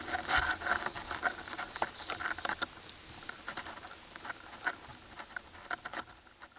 road marker made of rod and some cellophane bag...recorded with contact microphone